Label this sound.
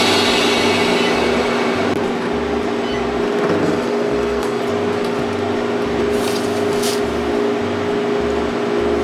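freeze dryer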